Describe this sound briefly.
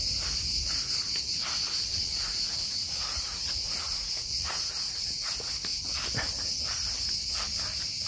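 A steady, high-pitched buzzing chorus of insects, unbroken throughout, with soft footsteps on grass faintly beneath it.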